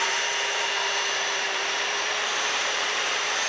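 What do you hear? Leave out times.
Corded Ryobi 7-1/4 in. circular saw with a 24-tooth blade cutting a pressure-treated 4x4 post.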